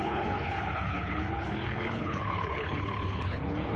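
Dodge drift car sliding round a course, its tyres squealing in long wavering tones over the running engine.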